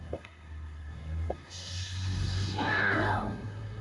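A child's voice: a hissing 'sh'-like sound about two seconds in, then one drawn-out vocal sound falling in pitch, over a low steady hum.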